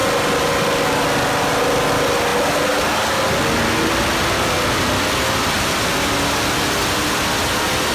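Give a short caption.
2008 LY6 6.0-litre LS V8, fitted with 799 cathedral-port heads and a Comp cam, running loud at wide-open throttle on an engine dyno during a power pull.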